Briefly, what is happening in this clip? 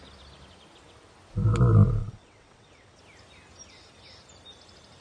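Monster roars for the cardboard dinosaur.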